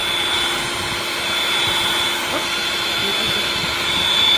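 Handheld immersion blender motor running steadily with a high whine as it blends condensed milk and cream in a bowl, a little louder near the end.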